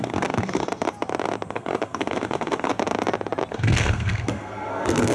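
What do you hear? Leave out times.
Fireworks finale: a dense, rapid crackle of many small shells bursting at once.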